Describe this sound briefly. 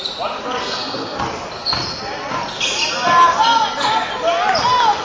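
Basketball game play on a hardwood gym floor: sneakers squeaking in short high squeals and the ball bouncing, with players' voices, echoing in a large gym.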